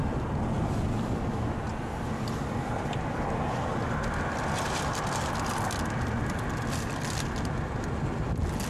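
Steady road and engine noise inside a moving car's cabin: a low rumble with tyre and wind noise, and a few light ticks and rattles scattered through it.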